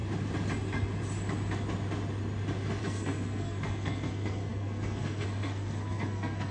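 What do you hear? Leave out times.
Passenger train coaches rolling past, their wheels clicking over rail joints, over a steady low hum.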